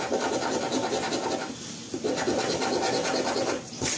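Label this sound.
scratch card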